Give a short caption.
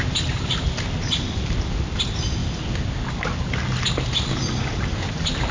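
Birds calling around a pond: short, sharp calls and high chirps scattered irregularly over a steady low hum.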